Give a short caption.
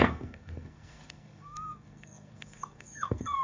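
Yorkshire Terrier puppy whining and whimpering in a string of short, high, falling whines.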